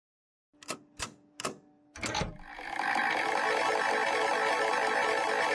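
A few sharp clicks, then a steady, fast mechanical clatter that comes in about two seconds in and keeps going.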